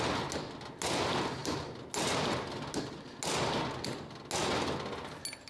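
Hammer striking a brass drift set against the threaded inner ring of a large hydraulic bottle jack's top: six metallic blows about a second apart, each ringing out briefly, driving the ring round to loosen it.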